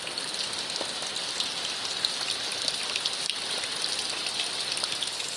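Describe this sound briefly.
Monsoon rain falling steadily, splashing into muddy puddles and onto leaves.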